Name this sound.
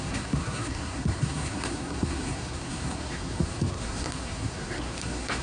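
fountain pen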